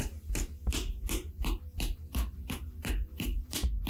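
A hand tapping repeatedly on a bare heel in self-massage: an even beat of light slaps, about three a second.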